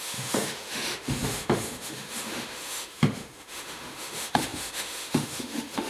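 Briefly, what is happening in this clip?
Sawdust being tamped down into a steel sawdust stove drum with a wooden tamper: irregular knocks and thuds.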